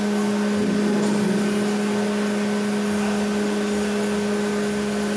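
Steady machine hum with a constant low drone and a higher tone above it, unchanging throughout.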